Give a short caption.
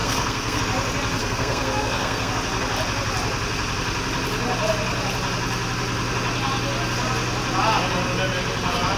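Knife scraping the scales off a large carp in repeated strokes on a wooden chopping block. Under it runs a steady mechanical hum, like a motor or engine running.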